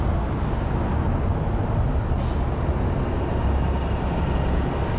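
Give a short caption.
Downtown street traffic heard from a moving bicycle: a steady wash of engines and tyres.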